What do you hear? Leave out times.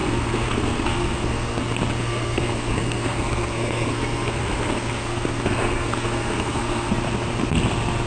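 Steady street and traffic noise with a low hum.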